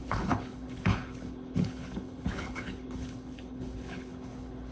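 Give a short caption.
Wooden spoon stirring chunks of raw vegetables and goat meat in a metal roasting pan.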